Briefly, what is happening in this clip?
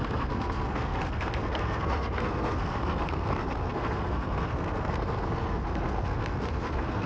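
Wind buffeting the microphone of an electric scooter ridden at speed, about 55 km/h: a loud, steady, rough low rumble, with a faint steady whine from the scooter underneath.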